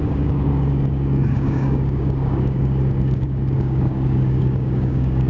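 Motorcycle engine running steadily at cruising speed, heard from the rider's seat: an even low drone that holds one pitch, under a steady rush of road noise.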